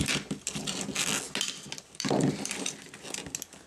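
Hard plastic printer parts clicking, knocking and scraping as a press-fit ink-tube connector is worked loose from an inkjet print head, with a longer scrape about two seconds in.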